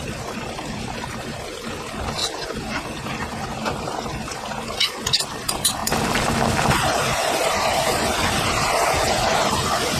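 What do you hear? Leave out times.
Julienned burdock root sizzling in a hot frying pan while it is stirred, with liquid seasoning added and the sauce hissing as it cooks down.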